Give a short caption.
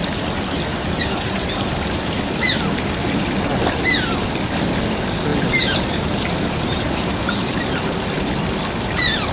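Asian small-clawed otter squeaking.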